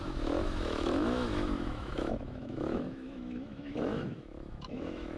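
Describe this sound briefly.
KTM dirt bike engine revving up and down as it is ridden up a dirt climb, its pitch rising and falling over and over, with wind rumbling on the microphone.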